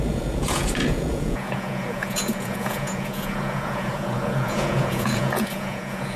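Handling noises of small parts on a work mat: a few sharp clicks and taps, first from a plastic-sleeved sheet, then from a small metal cup and a squeeze bottle of glue. A faint steady hum sits underneath.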